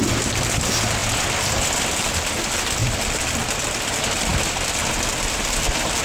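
Rain and wind making a steady hiss aboard a small fishing boat in stormy weather, with scattered faint taps of drops.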